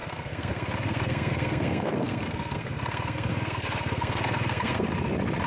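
Motorcycle engine running under way, a steady low pulsing that gets louder about half a second in.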